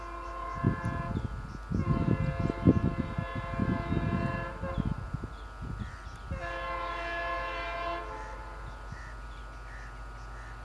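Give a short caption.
WDP-4B diesel-electric locomotive sounding its multi-tone horn in three long blasts as the express approaches at speed, the last blast dying away into a fainter held tone, over an uneven low rumble.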